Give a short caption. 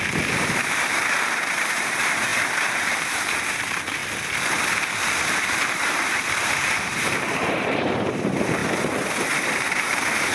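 Wind rushing over the microphone as a skier runs downhill, with skis sliding and scraping on the snow.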